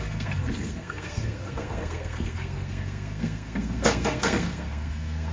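Engine of a pickup truck loaded with bamboo poles, pulling away along a dirt road with a steady low hum, with voices of people nearby briefly around three and a half seconds in.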